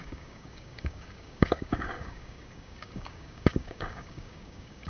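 Paddle strokes on an Itiwit x500 inflatable kayak, three in all, about every two seconds. Each brings a sharp knock or two of the paddle against the boat and a brief splash of water.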